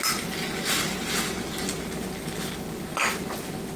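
Two sharp clinks of a spoon against a small bowl, one just after the start and one about three seconds in, with soft handling of kitchenware in between.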